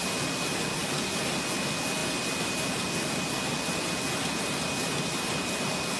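High-speed UV varnishing machine running at speed: a steady, loud mechanical rush with a constant high-pitched whine over it.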